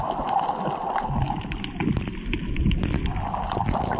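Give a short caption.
Muffled underwater water noise picked up by a submerged GoPro Hero 7's microphone: low sloshing and gurgling, with many scattered short clicks.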